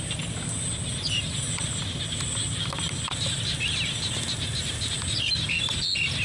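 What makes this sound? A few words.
outdoor ambience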